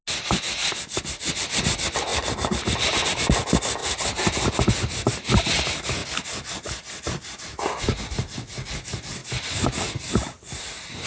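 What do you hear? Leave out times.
800-grit wet/dry sandpaper on a flat micarta block rubbing back and forth over a steel knife blade, cleaning the residue off a freshly electrochemically etched logo. The strokes are quick and rhythmic.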